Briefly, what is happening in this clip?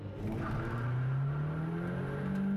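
Nissan SR20DE 2.0-litre four-cylinder engine, with a GT header and no catalytic converter, accelerating hard from a standstill.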